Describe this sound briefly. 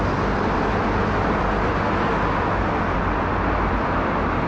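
Steady jet-engine rumble of a Boeing 777-300ER's GE90-115B engines in flight, an even roar with no distinct events.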